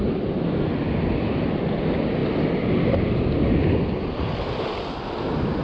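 Ocean swell surging and washing over the rocks, building a little past the middle and then easing, with wind buffeting the microphone.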